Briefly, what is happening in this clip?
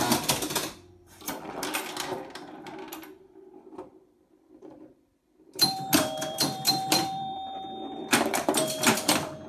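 A 1978 Gottlieb Sinbad electromechanical pinball machine in play. Its scoring bells ring in quick runs among sharp mechanical clacks, in bursts broken by two brief lulls.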